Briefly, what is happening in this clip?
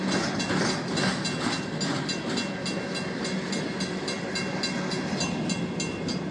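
Train of empty rock hoppers and gondolas rolling past, with a steady rumble of wheels and clacking cars. Over it a grade-crossing mechanical bell rings rapidly and evenly.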